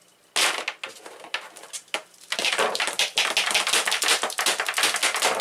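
Bundle of insulated #12 copper wires joined by a plastic wire nut, slapped and knocked against a table to try to shake the connection loose: a short burst of clattering hits about half a second in, then a fast, dense run of knocks from about two and a half seconds in.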